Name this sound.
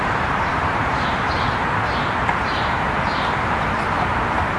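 background noise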